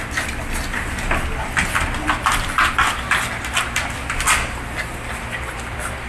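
A Belgian puppy's claws clicking and scraping on a tiled floor as it moves about: an irregular run of sharp clicks, loudest about two and a half and four seconds in, then dying away.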